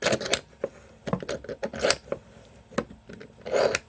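Irregular clicks and knocks of a microphone boom stand being handled and clamped onto a desk edge, with a brief scrape near the end.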